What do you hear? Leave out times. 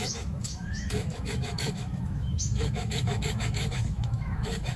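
Small hand saw cutting through a green bamboo stem, steady back-and-forth rasping strokes.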